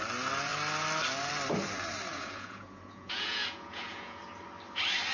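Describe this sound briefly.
A small electric motor whirring in bursts.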